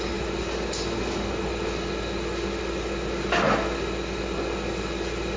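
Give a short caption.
Occasional metal clinks and taps of hand tools and parts being handled.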